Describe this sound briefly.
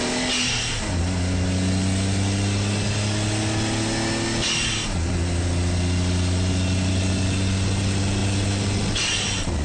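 Exhaust note of a Honda S660's turbocharged three-cylinder engine through a Fujitsubo Authorize RM aftermarket muffler.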